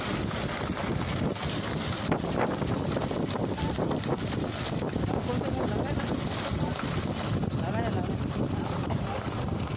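Loud, steady wind noise rushing over a phone's microphone, with a low rumble underneath.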